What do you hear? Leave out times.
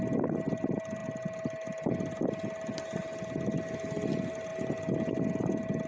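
Irregular close-up rustles and soft knocks from bananas being peeled and eaten, over a steady hum.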